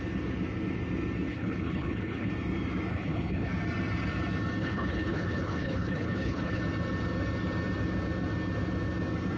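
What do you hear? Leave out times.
Label slitting machine running: a steady motor and roller hum.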